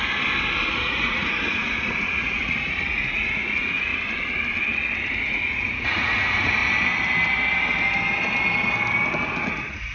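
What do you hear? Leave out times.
Sound decoder of a model BR 231 diesel locomotive playing its diesel engine sound through the model's small speaker. The engine sound runs loud while the locomotive moves.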